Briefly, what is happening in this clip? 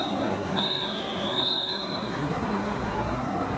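Referee's whistle: a short blast.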